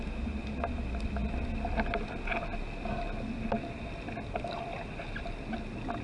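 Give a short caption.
Underwater ambience picked up by a diver's camera: a faint steady hiss and hum with a few sharp clicks.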